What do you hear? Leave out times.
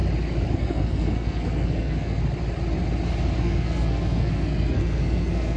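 Kometa hydrofoil's diesel engines running with a steady deep rumble as the boat moves off from the quay at low speed.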